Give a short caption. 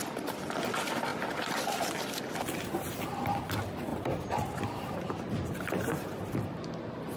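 Things being taken out of a backpack and put down on a wooden table: rustling with scattered knocks and clicks.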